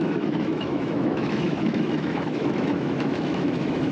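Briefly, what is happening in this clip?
2019 Ford F-250 pickup, 6.2-litre V8, with a Boss V-plow moving through snow: a steady, loud rushing mix of engine, tyres and the plow blade pushing snow.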